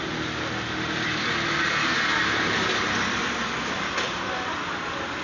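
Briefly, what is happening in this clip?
Portable hand-sculpted tabletop water fountain running.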